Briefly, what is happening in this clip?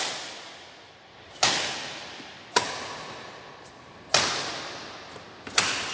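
Badminton rally.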